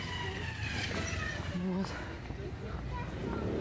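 Street traffic going by on the road next to the pavement, with one vehicle passing: a whine that falls slowly in pitch over about two seconds, over a steady low rumble.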